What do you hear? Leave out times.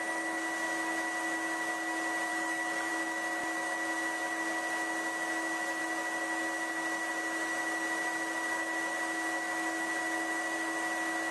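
The laser cutter's fume extraction and filter unit running, really loud: a steady rushing blower noise with several constant whining tones held over it, without any change in speed.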